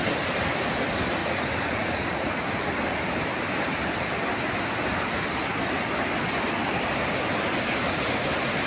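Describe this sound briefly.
Overflowing lake water pouring over a concrete dam spillway: a steady rush of white water that hardly changes.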